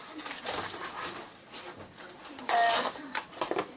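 Items being handled and packed into a bag: rustling and small knocks, with one louder sharp clink that rings briefly about three seconds in, followed by a few quick knocks.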